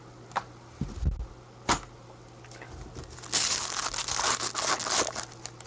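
Trading cards and their plastic holders handled by gloved hands: a few light clicks and a short low knock in the first two seconds, then about two seconds of crinkling and rustling from about three and a half seconds in.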